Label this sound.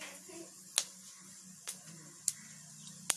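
frying oil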